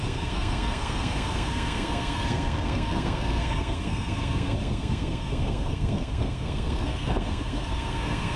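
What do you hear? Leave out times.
Steady rumble of wind and tyre noise picked up by a camera on a moving road bike, with a faint steady whine running through it.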